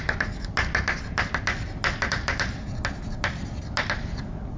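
Chalk writing on a blackboard: a quick, irregular series of sharp taps and short scratching strokes, with a brief pause near the end.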